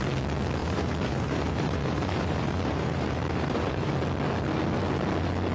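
Delta II rocket at liftoff, its liquid-fuelled main engine with its two vernier engines and three ground-lit solid rocket boosters all firing: a steady, even rumbling roar with crackle.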